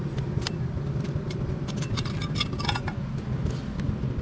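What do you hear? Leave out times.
The slats and metal frame of a folding roll-top camping table clicking, clacking and rattling as it is rolled up, folded and packed, over a steady low rumble.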